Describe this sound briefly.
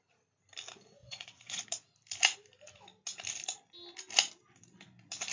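Small metal objects, a padlock among them, clicking, tapping and scraping against a hard floor as they are handled, in an irregular run of sharp clinks.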